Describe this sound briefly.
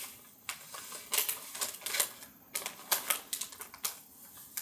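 Hands kneading wet paste fishing bait (tteokbap) in a bowl, making irregular sharp sticky clicks and smacks. The mix has come out too wet.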